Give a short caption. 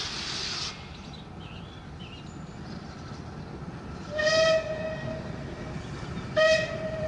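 Steam locomotive hauling a passenger train, approaching and growing steadily louder.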